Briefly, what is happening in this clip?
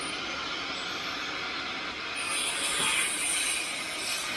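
Oxy-fuel cutting torch hissing steadily as it cuts through steel.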